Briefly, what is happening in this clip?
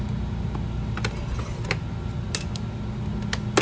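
Handling clicks and knocks as batteries are pulled out of the R/C tank's battery compartment.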